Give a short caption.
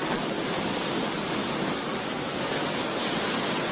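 Sea waves washing steadily onto a beach, a continuous rush of surf, with the faint distant voices of bathers mixed in.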